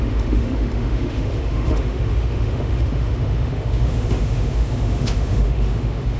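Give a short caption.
Passenger train running along the track, heard from inside a railcar: a steady low rumble with a few faint clicks and rattles scattered through it.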